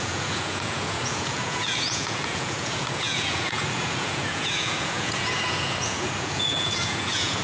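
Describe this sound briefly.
Scattered short, high chirping animal calls, about half a dozen, over a steady low outdoor background hum.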